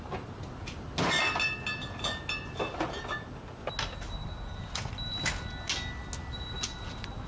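Refrigerator door pulled open about a second in, the glass bottles in its door shelves knocking together and ringing; a string of lighter glass clinks and knocks follows.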